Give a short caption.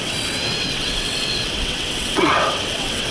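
A man's hard exhale with each squat while he carries a person on his shoulders. There are about nine short breaths evenly spaced, each falling in pitch.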